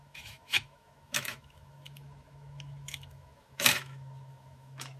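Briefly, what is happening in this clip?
Phone parts clicking and tapping as a Huawei Nova 7's frame and replacement screen are handled and pressed together by hand.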